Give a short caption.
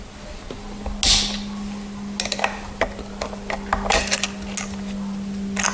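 Small metal parts clicking and clinking on a workbench as the worn drive sprocket, flat washer and retaining clip are handled off a Stihl MS 260 chainsaw.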